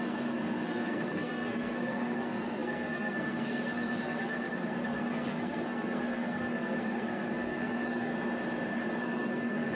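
Steady background hum and hiss with a constant low tone and a constant high whine, unchanging throughout.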